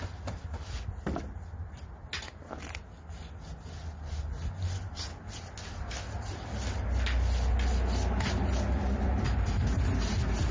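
Stain brush on an extension pole scrubbing back and forth across wooden deck boards, with a few light clicks near the start as the metal pole is handled. The scraping and a low rumble grow louder in the second half.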